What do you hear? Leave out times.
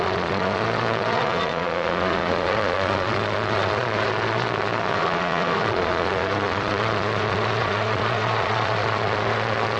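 Derestricted Yamaha YBR 125's air-cooled single-cylinder four-stroke engine under way.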